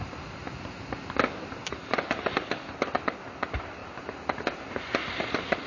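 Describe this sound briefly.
Aerial fireworks display.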